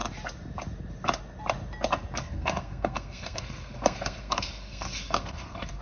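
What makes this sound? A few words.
dried leaves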